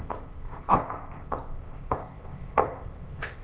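Hand screwdriver driving a wood screw through a metal L hinge into plywood, each twist giving a short creak or click, about one every half second.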